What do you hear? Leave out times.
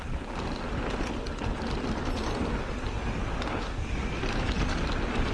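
Wind rushing over an action camera's microphone as a mountain bike descends a dirt trail. Tyres run on dirt and rock throughout, with scattered knocks and rattles from the bike over bumps.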